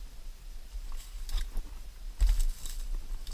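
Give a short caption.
Footsteps and scrambling through dry brush and loose stones: twigs crackle and stones knock and crunch, over a low rumble of camera handling.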